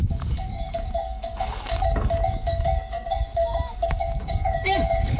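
Bells on a herd of goats ringing and clanking over and over in a quick, uneven pattern, with a goat bleating briefly near the end.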